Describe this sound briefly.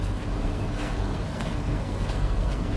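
A pot of pork igado stew simmering on a gas stove, giving a steady soft bubbling hiss with a few faint ticks. A low steady hum runs underneath.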